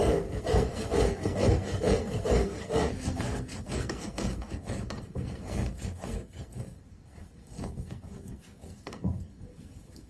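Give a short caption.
Potato rubbed back and forth on a hand grater: a fast run of rasping strokes that grows louder, holds for a stretch.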